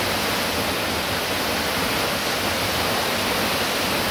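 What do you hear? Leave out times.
Mountain waterfall and stream rushing steadily.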